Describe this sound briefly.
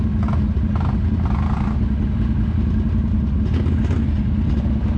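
ATV engine running at low trail speed, its revs rising and falling briefly a few times as the throttle is worked over rough ground.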